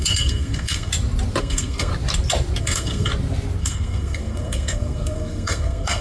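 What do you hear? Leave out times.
Hand tools working on a dismantled engine: irregular sharp metal clicks and clinks of wrenches and ratchets against the engine's fittings and bolts, over a low steady rumble.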